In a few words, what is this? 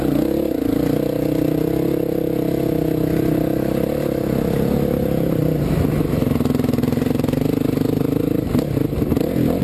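dirt bike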